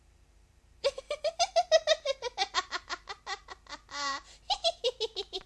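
A high-pitched female giggle begins about half a second in: quick runs of "ha-ha-ha" that fall in pitch, in two bursts with a short break between them.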